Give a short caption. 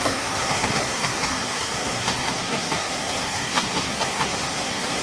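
Chu-Kuang Express train, two electric locomotives hauling passenger coaches, passing at speed.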